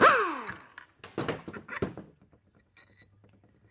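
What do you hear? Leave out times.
Power driver spinning bolts out of a 4L65E transmission pump body.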